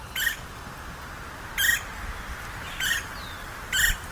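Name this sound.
woodpecker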